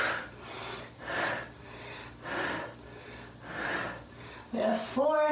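A woman breathing hard from exertion while holding a deep squat and pulsing in it: four audible breaths, about one every second and a bit. A spoken word begins near the end.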